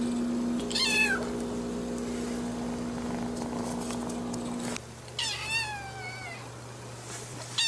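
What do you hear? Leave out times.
Orange tabby kitten meowing over and over.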